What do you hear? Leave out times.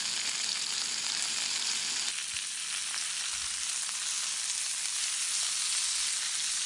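Steak, bell pepper strips and cherry tomatoes frying in a stone-coated frying pan: a steady sizzle of fat and juices.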